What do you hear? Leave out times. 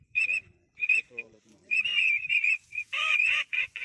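Ducks calling.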